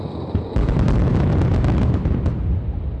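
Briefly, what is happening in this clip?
A massive finale barrage of aerial firework shells bursting together.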